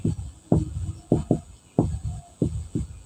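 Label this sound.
marker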